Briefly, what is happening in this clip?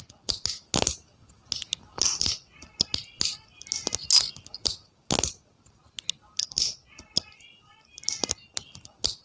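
Small plastic building-brick parts clicking and snapping as a minifigure is fitted onto a toy motorcycle.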